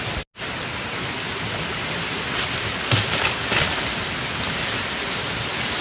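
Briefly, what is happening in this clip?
Outdoor ambience.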